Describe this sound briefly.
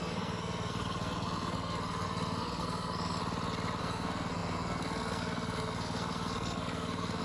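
Kubota M6040SU tractor's diesel engine idling steadily.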